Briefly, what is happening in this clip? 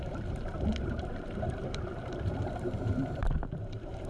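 Muffled underwater noise heard through a GoPro's waterproof housing.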